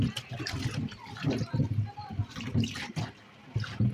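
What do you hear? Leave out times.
Water from a kitchen tap running and splashing into a stainless steel sink as dishes are rinsed by hand, with irregular splashes and knocks as the dishes are handled.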